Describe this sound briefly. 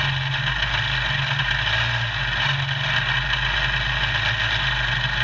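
A small race car's engine idling steadily while the car sits stopped.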